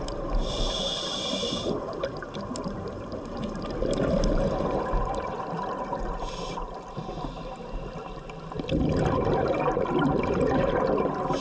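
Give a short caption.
Scuba diver breathing through a regulator underwater.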